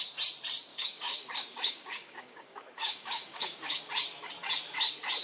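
Baby macaque crying in a rapid run of short, high squeals, about three or four a second, with a brief pause about halfway through.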